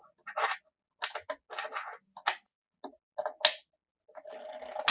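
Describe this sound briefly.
Small metal magnetic balls clicking and clacking as sheets of them are pulled apart, snapped together and pressed into place, in irregular runs of sharp ticks with short pauses.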